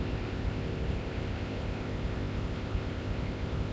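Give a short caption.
Steady hum inside the cabin of a Daihatsu Zebra Espass idling with its 1.3-litre fuel-injected four-cylinder engine and the air-conditioning blower running on full.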